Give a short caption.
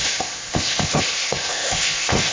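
Chicken pieces, just added, sizzling in hot oil in a nonstick frying pan, with a steady hiss. A wooden spoon stirs them, knocking and scraping against the pan at irregular moments.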